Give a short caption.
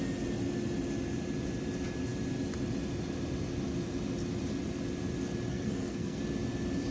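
Jet airliner cabin noise at a window seat beside the underwing turbofan engine on final approach: a steady engine drone and airflow rumble with a low hum.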